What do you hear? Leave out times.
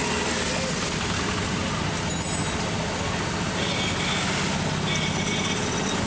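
Loud, steady noise of a busy outdoor street fair, a dense mix of crowd and traffic.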